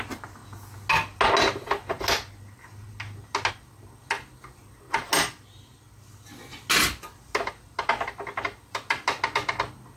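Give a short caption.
Irregular clicks, taps and knocks of circular saw parts and tools being handled during a teardown.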